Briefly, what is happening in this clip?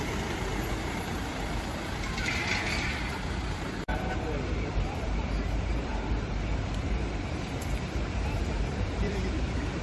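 Street ambience.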